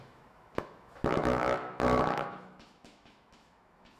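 Chalk writing on a blackboard: a sharp tap as the chalk meets the board, then two scratchy strokes of about half a second each.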